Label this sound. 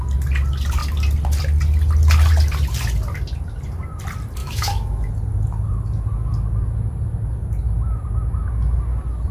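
water splashing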